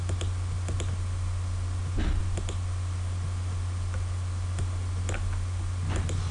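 Scattered computer mouse and keyboard clicks, about eight in all, the loudest about two seconds in, over a steady low electrical hum.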